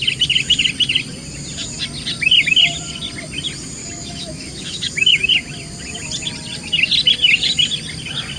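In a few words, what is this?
bulbul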